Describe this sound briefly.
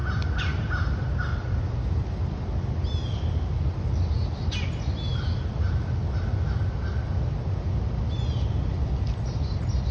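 Wild birds calling outdoors.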